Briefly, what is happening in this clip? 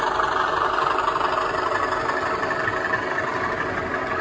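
Sound-fitted OO gauge model of a pair of British Rail Class 20 diesels, the decoder playing their English Electric engines under power through its small speaker, over the model's wheels running on the track.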